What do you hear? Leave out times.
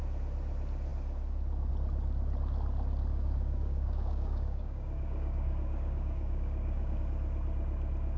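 Narrowboat's inboard diesel engine running steadily while cruising: a deep, even drone whose sound shifts abruptly a few times.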